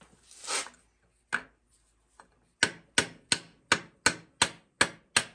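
Rubber mallet knocking on the end of the clutch shaft in a 66/80cc motorized bike engine's clutch case held in a vise, driving the shaft and its spring out. One blow, then after about a second a quick even run of about nine blows, roughly three a second.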